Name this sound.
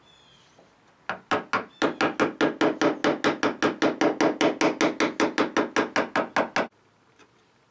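hammer and chisel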